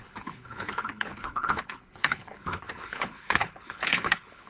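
Irregular light clicks and short rustles as hands handle a stretched steel coil spring and the plastic carrier bag hanging from its hook.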